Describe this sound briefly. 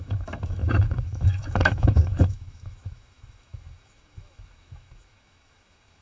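Knocks, clicks and low thumps of a man moving about in a fishing kayak and handling his fishing rod, carried through the hull to the mounted camera.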